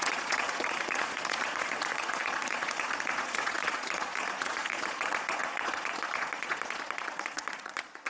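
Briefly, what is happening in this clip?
Audience applauding.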